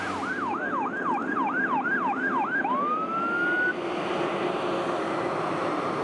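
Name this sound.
fire truck siren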